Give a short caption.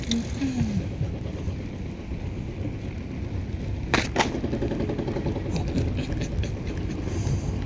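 Wind buffeting the microphone during a ride, a steady low rumble.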